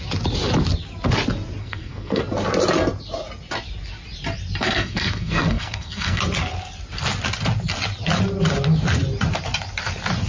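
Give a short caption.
Scattered clicks and knocks of tomatoes being set into the embers of a wood-fired clay chulha, with birds chirping in the background.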